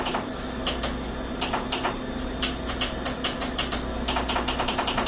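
Ninja Foodi multicooker's control panel clicking under repeated presses as the pressure-cook setting and time are stepped through: a run of quick, uneven, faint clicks.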